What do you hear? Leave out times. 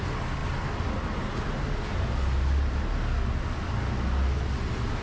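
Off-road vehicle driving over a wet, muddy track: a steady engine rumble with tyre and road noise.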